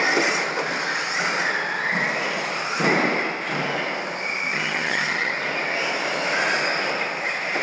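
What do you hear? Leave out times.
Radio-controlled stadium trucks running laps, their motors and drivetrains whining in a pitch that keeps rising and falling with the throttle. Several sharp knocks come through.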